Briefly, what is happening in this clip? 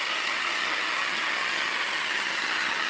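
Turbocharged SR20DET 2.0-litre four-cylinder in a 1996 Nissan 200SX running under load on a chassis dyno.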